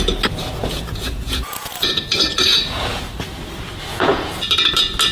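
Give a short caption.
Steel bolts and hand tools clinking and knocking against a billet aluminium engine case and a workbench as the case bolts are undone and the screws are set down, in separate irregular clicks.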